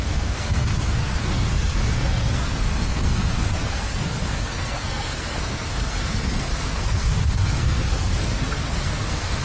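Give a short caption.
Steady rainfall hissing, with low rolling thunder rumbling underneath.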